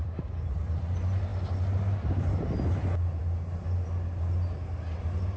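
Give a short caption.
Komatsu D68E crawler bulldozer working.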